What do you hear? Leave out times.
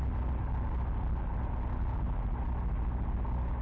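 Rotary engine and propeller of a Dyke Delta airplane, heard loud inside the cockpit as a steady drone.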